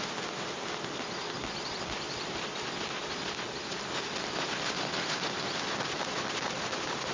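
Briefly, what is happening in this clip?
Moss being pulled up by hand from the forest floor and carried through ferns: soft, irregular rustling and small tearing crackles with light steps in the undergrowth. Insects buzz faintly in the background.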